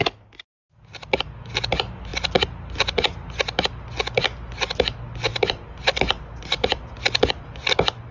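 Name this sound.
clicking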